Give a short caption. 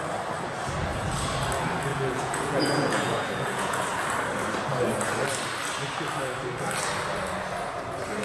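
Table tennis balls clicking off tables and paddles in games around the hall, over steady background chatter of indistinct voices.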